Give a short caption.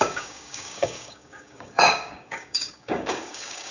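Dishes and utensils clinking and knocking on a counter.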